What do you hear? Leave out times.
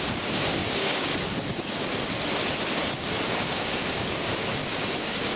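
Niagara River rapids above the American Falls rushing over rocks: a steady, even rush of white water.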